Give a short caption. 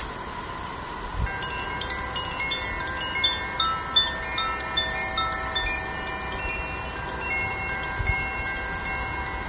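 Crickets chirping steadily in the background.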